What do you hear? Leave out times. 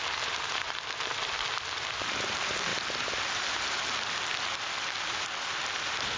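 Bacon, garlic and vegetables sizzling in a foil-lined pan, a steady frying hiss.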